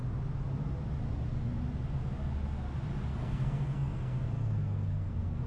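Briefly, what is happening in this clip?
Street traffic running steadily, with a low rumble of engines and tyres.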